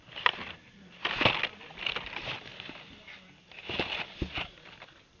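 Blister-packed Hot Wheels cars on their cardboard backing cards being flipped through by hand in a cardboard box: irregular plastic clacks and card rustles.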